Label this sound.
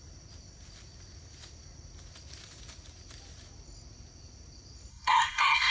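junglefowl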